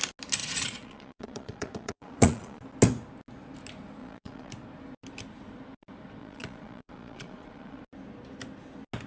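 Scattered sharp clicks and taps of hard objects being handled, with two louder knocks about two seconds in and a quick run of clicks, like typing, near the end. The sound is broken into short pieces by brief dropouts.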